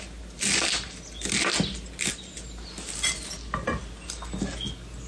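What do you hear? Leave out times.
Chef's knife chopping through a head of lettuce on a wooden cutting board.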